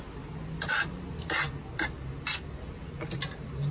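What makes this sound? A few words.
spoon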